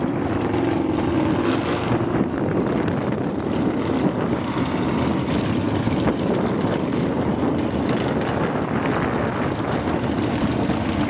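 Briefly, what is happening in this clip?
Drag-racing engines idling loudly at the starting line, a steady heavy engine sound from the red Ranchero-style drag pickup and the car in the next lane as they wait to stage.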